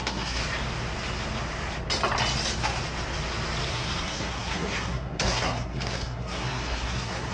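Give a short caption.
Commercial pre-rinse sprayer hissing as it sprays water over stainless-steel tongs.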